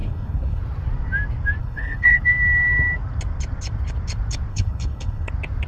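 Whistling: a few short rising notes, then one long steady note, followed by a rapid run of short high chirps, about six a second.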